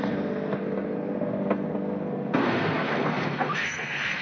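Heavy truck engine running steadily. At about two and a half seconds it gives way abruptly to a louder, rougher rushing noise with brief high squeals near the end.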